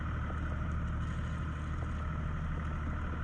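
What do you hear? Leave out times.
Small fishing boat's engine running steadily with a constant drone.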